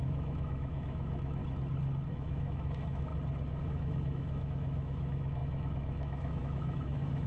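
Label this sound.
boat engine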